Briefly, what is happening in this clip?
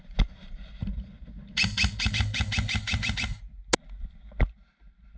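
Airsoft guns firing: a few single shots.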